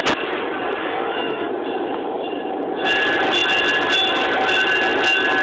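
Diesel locomotive moving slowly along the track at close range, its engine and wheels on the rails, with ringing tones from the rolling stock. It starts abruptly with a few sharp clicks and grows louder and brighter about three seconds in as the locomotive comes alongside.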